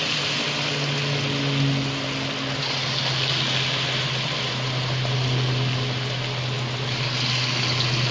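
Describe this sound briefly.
Moringa-leaf bondas deep-frying in hot oil.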